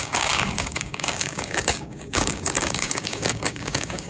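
Crinkling and rustling of clear plastic wrapping and paper as a bundle of stickers is handled: a run of short crackles, with a brief pause about two seconds in.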